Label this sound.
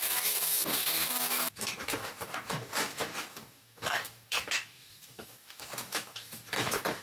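power tool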